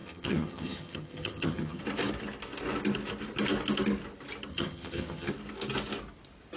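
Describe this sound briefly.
Hands working wires and plastic connectors loose inside an opened CRT monitor: irregular small clicks and rustles.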